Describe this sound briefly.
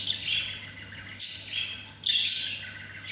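Budgerigars chirping and chattering: quick runs of short, high calls one after another.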